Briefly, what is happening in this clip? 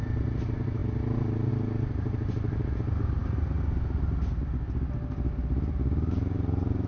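Honda CBR250RR SP parallel-twin engine through an aftermarket Villain MV2 exhaust, running under way at low speed.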